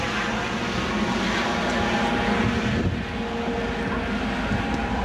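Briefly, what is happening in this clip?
Medical helicopter's rotor and turbine running loud and steady overhead as it climbs away.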